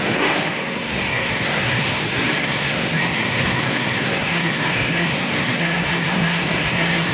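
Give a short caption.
Steady machinery drone with a constant hum, as the pumps of a Frigel Microgel temperature control unit run in reverse to draw the cooling water out of an injection mold.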